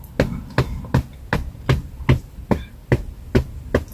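A pickup truck's turn-signal or hazard flasher ticking inside the cab: light, even clicks, about two and a half a second.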